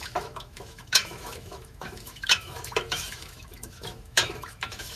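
Wooden spatula stirring coconut milk in a stainless steel pot: the liquid sloshes, and the spatula knocks against the pot about half a dozen times at uneven intervals.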